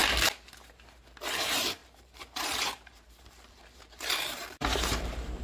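Brown kraft-paper bag crinkling and rustling in several short bursts as it is handled, with quiet gaps between them.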